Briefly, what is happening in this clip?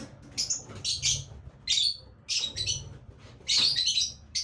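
Lovebirds calling in a series of short, high-pitched chirps, about eight in all.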